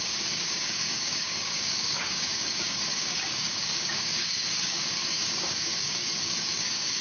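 Large sawmill band saw running and cutting lengthwise through a thick timber slab as it is fed past the blade: a loud, steady hiss.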